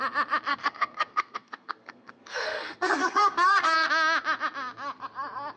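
A young girl laughing: a fast run of 'ha-ha-ha' that trails off, a sharp breath in about two and a half seconds in, then a second, louder run of laughter that fades toward the end.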